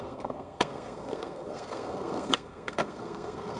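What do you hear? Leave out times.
Skateboard wheels rolling over concrete and asphalt, with a few sharp clacks of the board.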